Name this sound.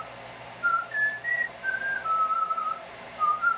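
parrot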